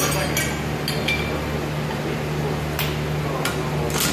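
Rusty steel tractor hitch parts and hand tools clinking and knocking on a concrete floor while being handled, one clink ringing briefly about a second in, with a few louder knocks near the end, over a steady low hum.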